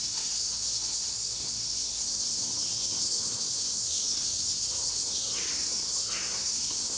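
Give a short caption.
A steady high-pitched insect chorus.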